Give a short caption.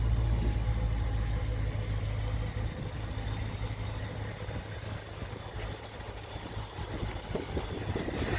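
Dodge Challenger 392 Hemi's 6.4-litre V8 idling with a steady low burble.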